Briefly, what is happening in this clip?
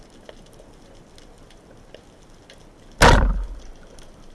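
Underwater, faint hiss with scattered small clicks.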